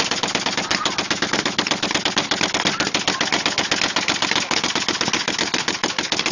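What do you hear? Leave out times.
Hand-cranked Civil War/Spanish-American War era Gatling gun firing one long burst of rapid, evenly spaced shots that begins suddenly.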